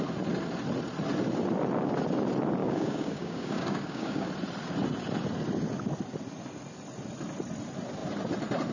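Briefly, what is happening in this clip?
Steady travel noise of a moving vehicle.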